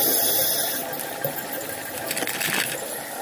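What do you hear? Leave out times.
Scuba diver breathing through a regulator underwater.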